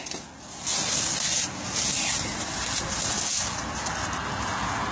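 Plastic cling wrap crinkling and rustling in several short bursts as it is pulled and torn off a steering wheel.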